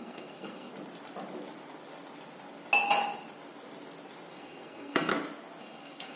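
A steel spoon and steel glass clanking against an aluminium pressure cooker: two sharp metallic clinks with a brief ring, about two and a half and four and a half seconds in, between a few lighter clicks.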